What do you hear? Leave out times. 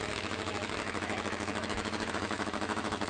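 Drag-racing motorcycle engine running with a steady rapid beat.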